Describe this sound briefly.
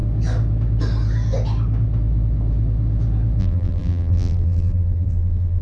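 A truck engine idling with a steady low hum, heard from inside a box truck's cargo box. A few short, faint noises break in.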